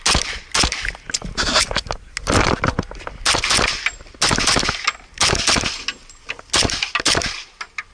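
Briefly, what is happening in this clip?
STI 2011 Edge .40 pistol fired in rapid strings, mostly quick pairs of shots, with short pauses while the shooter moves between positions.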